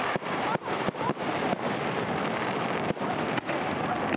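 Aerial fireworks shells bursting in quick succession, their bangs and crackle running together into a loud, continuous din, with a few short rising whistles.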